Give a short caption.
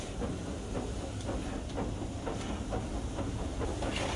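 Steam tram locomotive heard from its cab: loud, rough running noise.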